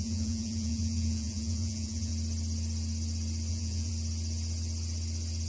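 Large bronze Korean Buddhist temple bell (beomjong) humming as it dies away after a strike: a low, steady hum that fades slowly.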